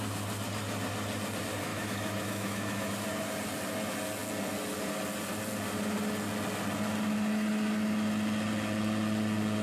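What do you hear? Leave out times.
Tractor engine running under load as it pulls a SIP disc mower combination cutting grass, with the mower drive adding a steady whine.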